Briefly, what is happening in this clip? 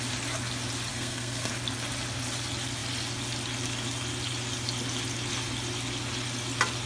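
Beef liver, onions and tomato sizzling in olive oil in a non-stick frying pan as they are stirred with a spatula.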